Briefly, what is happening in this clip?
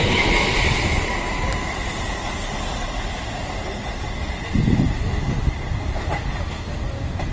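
Class 387 Electrostar electric multiple unit accelerating away from the platform, its traction motor whine rising steadily in pitch over a steady high whine.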